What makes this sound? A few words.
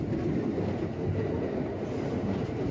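train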